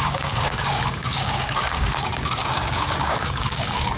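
Shallow lake water trickling and lapping over stones at the shoreline, with a few small sharp ticks and splashes.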